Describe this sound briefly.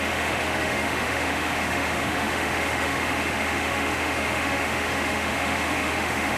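SANY truck crane's diesel engine running steadily with a low, even hum.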